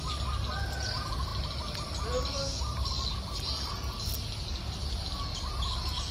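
Outdoor ambience: small birds chirping in short repeated trills, over a steady high insect buzz and a low rumble.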